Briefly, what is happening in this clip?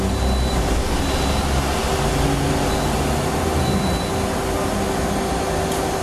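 CNC lathe running, a steady machine hum with a constant whine through it, while its tool turret moves into position.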